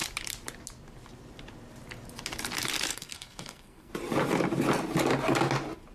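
Handling noise from a toy playset being unboxed: the plastic shrink-wrap on a pack of Play-Doh cans crinkles, then hard plastic toy pieces knock and scrape against the cardboard box as they are slid out, loudest about three and a half to five and a half seconds in.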